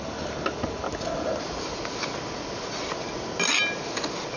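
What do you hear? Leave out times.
A small hand trowel scraping and scratching in sand, with a few short clinks.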